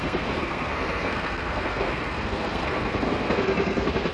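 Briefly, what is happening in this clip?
A train passing on the line below.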